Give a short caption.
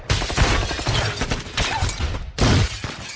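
Bursts of rapid automatic gunfire, shot after shot in quick succession, broken by brief pauses between the bursts.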